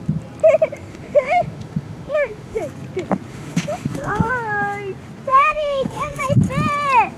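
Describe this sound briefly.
Young children's high-pitched voices talking and calling out in short, indistinct phrases, faint and scattered, with a couple of small knocks.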